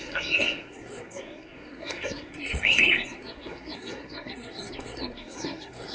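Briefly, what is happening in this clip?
Wild birds chirping steadily.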